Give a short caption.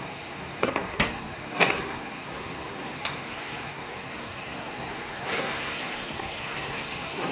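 Chicken curry simmering and sizzling in a pan: a steady bubbling hiss.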